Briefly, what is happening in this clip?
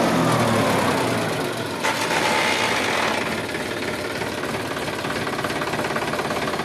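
Sonalika tractor's diesel engine running and being revved.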